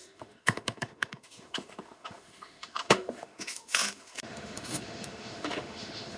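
Metal housing parts of an electric hammer drill being handled and fitted together by hand: a string of sharp clicks and knocks, the loudest about halfway through. Near the two-thirds mark they give way to a steady background hiss with a few light ticks.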